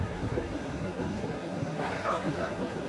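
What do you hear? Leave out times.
F-line heritage streetcar running along its rails, heard from on board: a steady rolling rumble with a low hum.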